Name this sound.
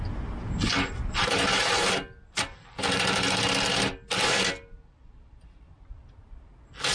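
impact driver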